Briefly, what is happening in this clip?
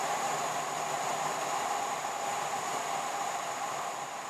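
Steady noise of a car driving.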